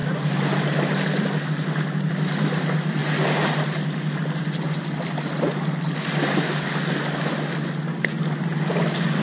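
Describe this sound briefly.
Steady low hum of a boat engine running in the distance, with soft swells of wind or water noise.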